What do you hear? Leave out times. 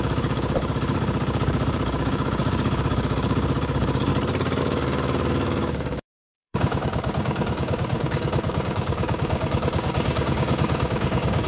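Small outrigger fishing boat's engine running steadily with a fast, even chugging pulse.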